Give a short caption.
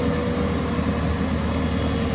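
Cat 299 compact track loader's diesel engine and hydraulics running.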